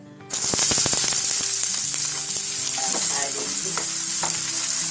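Chopped onions and green chillies hitting hot oil, bursting into a loud sizzle about half a second in that holds steady as the onions fry, with scattered knocks and scrapes as they are stirred in the pan.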